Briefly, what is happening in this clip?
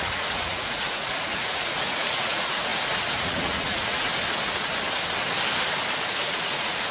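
Steady heavy rain hissing down during a thunderstorm.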